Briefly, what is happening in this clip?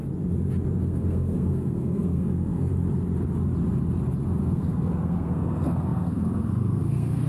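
A stationary motorcycle's engine idling steadily.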